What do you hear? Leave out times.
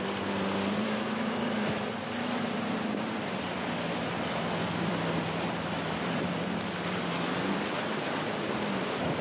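Yamaha outboard motors droning as boats run through the inlet, the engine pitch rising and falling as each boat passes. It sits over a steady wash of surf and wind buffeting the microphone.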